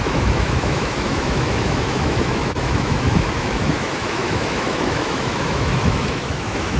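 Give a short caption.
Small waves breaking and washing in the shallows of the Gulf, a steady surf hiss, with gusts of wind buffeting the microphone.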